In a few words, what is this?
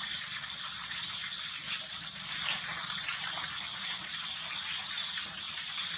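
insects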